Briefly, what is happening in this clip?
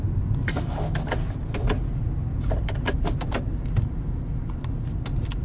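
Low, steady vehicle rumble heard from inside a car.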